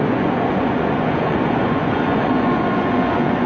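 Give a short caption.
Intercity passenger train's coaches rolling slowly past at close range: a steady, loud noise of steel wheels running on the rails.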